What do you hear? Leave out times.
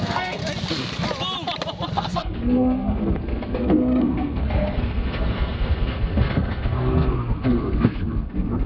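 A small four-wheeler's engine running with a steady low hum under raised voices.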